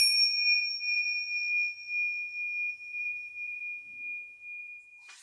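A single struck bell chime: one sharp strike, then a high, pure ringing tone that pulses gently as it slowly fades, cut off near the end.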